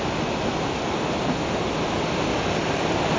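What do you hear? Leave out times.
Steady rush of wind on an action camera's microphone from a motorcycle riding at about 55 mph, with the road noise blended into it.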